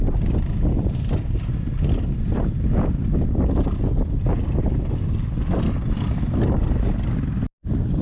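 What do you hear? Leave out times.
Wind buffeting the microphone hard, over trials motorcycle engines being blipped on and off the throttle at low speed.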